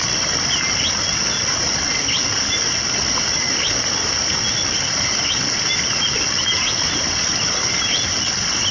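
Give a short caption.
Outdoor morning chorus.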